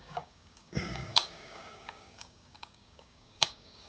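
Scattered clicks and light knocks from hands handling a Nikon F2A Photomic's metal body and working the locking key of its hinged film back, which is a bit stiff; a sharper click comes about a second in and another near the end.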